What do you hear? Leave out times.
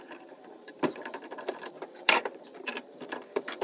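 Irregular clinks and knocks of small brass fittings and hand tools being handled, picked up and set down on a wooden workbench.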